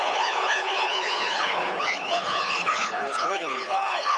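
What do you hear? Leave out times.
Overlapping shouts and chatter from a small football crowd, many of the voices high, with no cheer or single loud event standing out.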